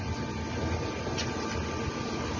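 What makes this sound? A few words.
metal parts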